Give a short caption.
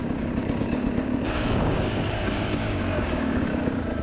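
Dirt bike engine under way on a trail, its revs rising and falling constantly with the throttle, with a few brief drops off the throttle.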